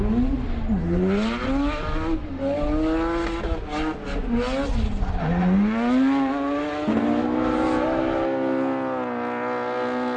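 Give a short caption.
Drift car engines revving hard, the pitch climbing and falling with the throttle, over tyres squealing as the cars slide sideways.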